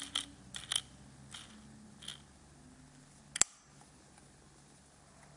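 Small plastic Kinder Surprise treasure-chest toy handled in the fingers: a run of light plastic clicks and taps, then one sharp snap a little past the middle as its hinged lid is shut.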